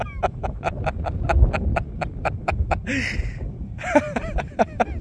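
A person chuckling softly under their breath in quick, even pulses, then letting out a breathy laugh about three seconds in.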